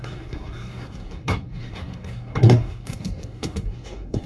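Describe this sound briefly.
Cordless drill-driver backing screws out of an inkjet printer's plastic chassis in short runs.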